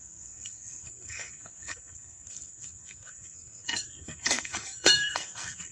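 A steady high buzz of crickets or other insects. In the second half come a few crunching footsteps in grass and leaf litter, with the loudest sharp knocks about four and four and a half seconds in.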